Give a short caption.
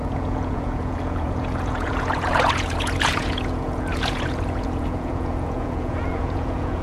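Small waves lapping on a pebble shore over a steady low drone with a hum.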